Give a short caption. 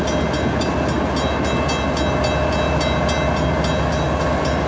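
CN freight train passing close by, led by two GE ES44AC diesel-electric locomotives whose GEVO-12 V12 engines run loud and steady over the wheel and rail noise.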